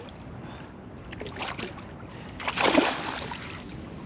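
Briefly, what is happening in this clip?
Choppy water lapping against a canoe hull, with wind on the microphone. A few brief sharp noises stand out.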